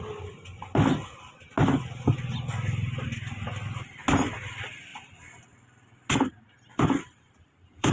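A steel meat cleaver chopping meat and bone on a wooden tree-stump block: about six heavy, sharp chops at uneven intervals. A low hum runs underneath for a couple of seconds in the middle.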